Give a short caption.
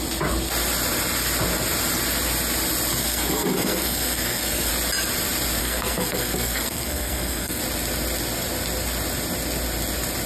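Eggs sizzling faintly in a frying pan.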